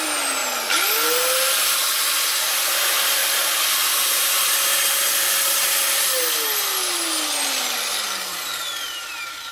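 Energer budget angle grinder switched on, released almost at once and switched on again about half a second in; it runs at a steady high whine for about five seconds, then is switched off and its motor winds down, the whine falling in pitch as it fades.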